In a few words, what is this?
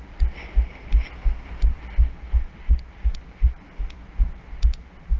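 footsteps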